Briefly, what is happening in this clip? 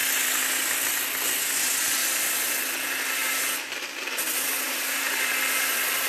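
Electric sanders running against wood. A round-pad power sander runs steadily with a few brief breaks.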